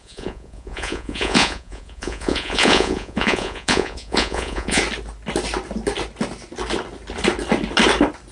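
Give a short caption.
Wooden tiger marionette being walked on strings, its jointed carved legs and feet knocking and clattering irregularly on a wooden floor.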